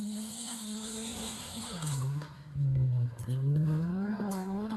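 A small hatchback's engine is held at high revs on a dirt autocross course. About two seconds in the revs drop, then climb again as it accelerates away through the bend.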